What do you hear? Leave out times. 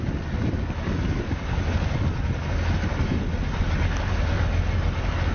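Wind buffeting the microphone: a steady low rumble with a hiss of moving air above it.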